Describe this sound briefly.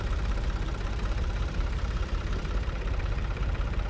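1971 Ford 4000's 3.3-litre three-cylinder diesel engine running steadily at an even pitch.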